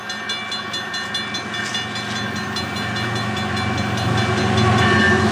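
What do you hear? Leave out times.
An approaching CN stack train.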